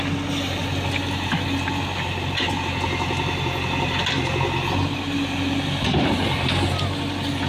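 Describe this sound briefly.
JCB 3DX backhoe loader's diesel engine running steadily as the backhoe bucket digs through earth and stones, its note changing now and then. A few sharp clanks and knocks of the bucket and boom break through.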